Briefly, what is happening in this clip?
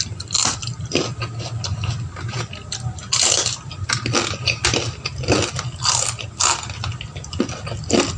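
Close-miked eating by hand: wet squishing as fingers mix rice and vegetable curry on a steel plate, with chewing and scattered mouth clicks and smacks, a few of them sharper and louder.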